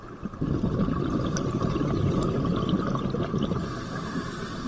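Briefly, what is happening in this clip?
Scuba diver breathing through a regulator underwater.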